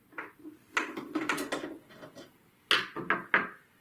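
Phillips screwdriver backing screws out of the rear panel of a Realistic CD-2400 CD player's case: an irregular run of small clicks, taps and scrapes.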